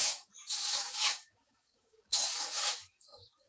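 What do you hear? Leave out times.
Hands rubbing and squeezing flour and oil in a plastic bowl.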